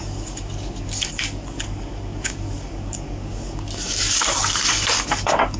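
Paper sheet being handled and shifted, with a few light clicks and a soft rustle about four and a half seconds in, over a low steady hum.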